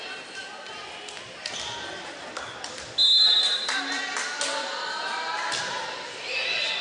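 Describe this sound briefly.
Crowd voices echoing in a school gym between volleyball rallies, with scattered knocks of the ball and shoes on the hardwood floor.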